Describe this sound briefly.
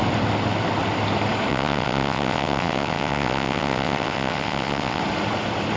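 Water pouring over a spillway into a pool below, a steady rushing noise.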